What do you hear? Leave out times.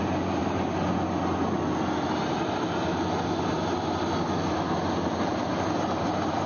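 GAM Ruilong crawler combine harvester running steadily while cutting paddy: a loud, constant engine drone mixed with the whir of the cutting and threshing machinery.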